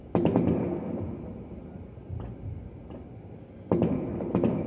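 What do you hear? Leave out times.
Distant fireworks shells bursting.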